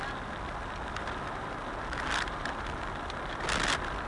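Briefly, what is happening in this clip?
Car engine running as the car drives along an open road.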